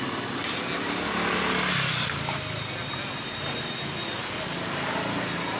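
Street traffic of motorbikes and scooters running past, a steady noisy hum with a couple of light clicks about a half and two seconds in.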